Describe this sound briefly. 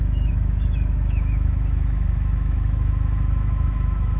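A car engine idling with a steady low rumble and a faint hum.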